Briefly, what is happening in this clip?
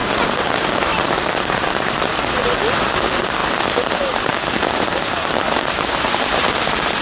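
Heavy rain pouring onto pavement and road: a dense, steady hiss of countless drops splashing on wet surfaces.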